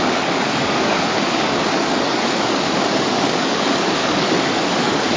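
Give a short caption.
Swollen river rushing over rocky rapids, a steady sound of white water running high after rain.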